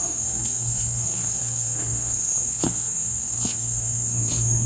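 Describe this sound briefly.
Steady, unbroken high-pitched drone of insects, with a faint low hum beneath it and a few soft taps.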